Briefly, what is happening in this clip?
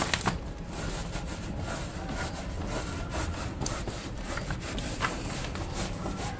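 Damp cassava-flour granules for tiwul being shaken and rubbed by hand in a woven bamboo tray: soft rustling with many scattered light ticks, over a steady low background noise.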